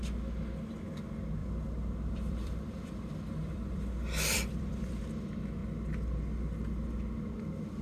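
Steady low hum of room tone. About halfway through, a single brief rustle as a hand moves the bindweed vines on the gel plate.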